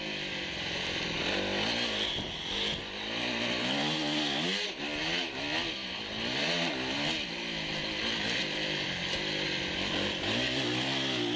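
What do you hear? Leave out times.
Dirt bike engine heard from on board, revving up and dropping back again and again as the throttle is opened and shut through the turns of a motocross track.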